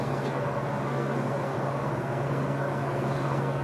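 Steady hum of an electric motor running, with a strong low drone and a constant mechanical whir that does not change.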